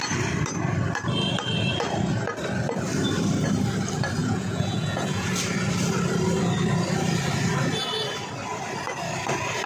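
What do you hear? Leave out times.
Butcher's heavy knife chopping mutton on a wooden tree-stump block.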